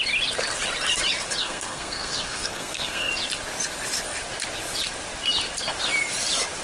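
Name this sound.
birds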